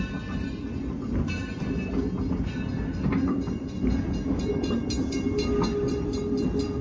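Passenger train pulled by the 0-6-4T tank steam locomotive Torch Lake, running on the rails: a steady rumble, with quick regular clicks at about four a second from about halfway through.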